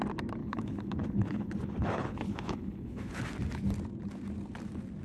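Rustling, scraping and clicking of a phone being handled and rubbed against fabric, with a few louder rustles about one and a half and three seconds in, over a steady low hum.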